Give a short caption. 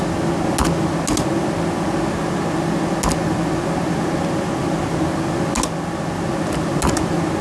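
Keys of a computer keyboard being typed one at a time, unevenly spaced.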